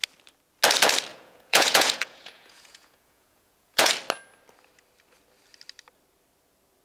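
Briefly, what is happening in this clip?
Four rifle shots from an AR-15.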